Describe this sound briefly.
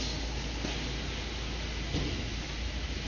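Machinery of an automatic ceiling-board packaging line running: a steady mechanical din broken by five short hisses and a few sharp clunks.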